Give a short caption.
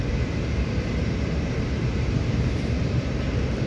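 Steady low rumble of background noise.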